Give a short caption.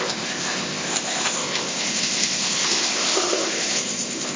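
A fishing boat's engine droning steadily, with scattered knocks and rattles on deck.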